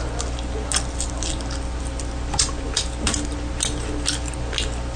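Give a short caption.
Close-miked eating of smoked chicken with the fingers.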